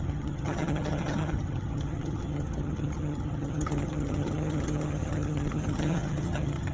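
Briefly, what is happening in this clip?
Jeep Wrangler LJ's 4.0-litre inline-six running steadily at low revs under light throttle as the Jeep crawls up a rock ledge, with a few faint knocks.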